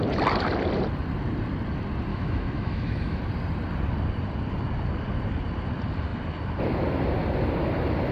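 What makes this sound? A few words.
wading footsteps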